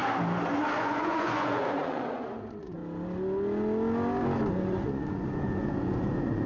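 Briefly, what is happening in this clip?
Lamborghini Gallardo LP560-4's V10, breathing through an aftermarket Armytrix exhaust and heard from inside the cabin, accelerating hard again and again. Its pitch climbs, drops back at each gear change or lift-off, and climbs again.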